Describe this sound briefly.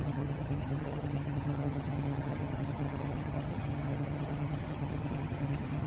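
City street traffic.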